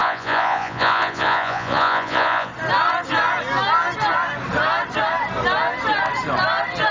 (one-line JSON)
{"title": "Freedom Square, Taiwan - Protest", "date": "2008-12-11 03:41:00", "description": "Police are working with protesting students confrontation, Sony ECM-MS907, Sony Hi-MD MZ-RH1", "latitude": "25.04", "longitude": "121.52", "altitude": "14", "timezone": "Asia/Taipei"}